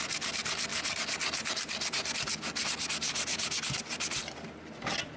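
Sandpaper rubbed quickly back and forth over a sheet of styrene plastic, about six strokes a second, roughing the surface so glue will hold. The strokes stop about four seconds in, then a couple more follow.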